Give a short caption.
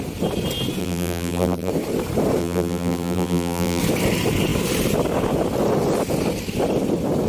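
Rumble of a moving vehicle on a rough, rutted dirt road, with wind buffeting the microphone.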